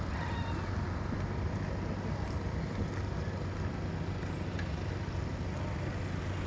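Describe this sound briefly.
Steady low hum and rumble of a vehicle driving slowly along a road, with a few faint short chirps above it.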